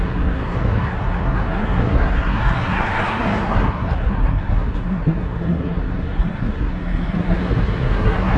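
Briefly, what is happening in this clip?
Road traffic passing a moving bicycle: several cars swell and fade one after another. Underneath runs a steady low rumble of wind and road noise on a GoPro's microphone.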